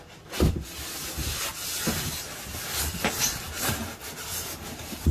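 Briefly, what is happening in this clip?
Large cardboard box being opened by hand: cardboard flaps and sides rubbing and scraping in uneven stretches, with two sharp knocks.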